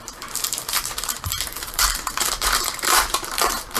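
Foil trading-card pack wrapper crinkling and tearing as it is opened by hand, in a run of short crackles, the loudest about three seconds in.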